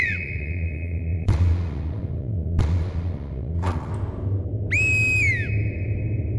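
Metal whistle blown in two short blasts, each held at one high pitch and dropping as it stops. Between the blasts, a basketball thuds sharply twice on the sports-hall floor.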